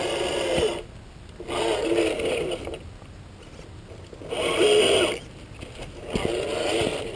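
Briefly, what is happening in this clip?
Gmade Sawback RC scale crawler's 27-turn brushed electric motor and gear drivetrain whining in bursts as the throttle is worked, the pitch rising and falling with speed and pausing between bursts. Tires scrape over snow and rock.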